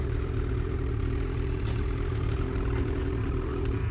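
2020 Ski-Doo Expedition Xtreme snowmobile's two-stroke engine running steadily at low speed, easing off near the end.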